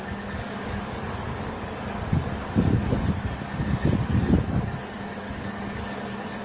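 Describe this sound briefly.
Whiteboard marker writing on a whiteboard.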